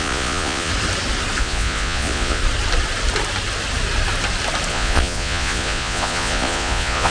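Rain falling, a faint steady hiss with a few separate drops ticking.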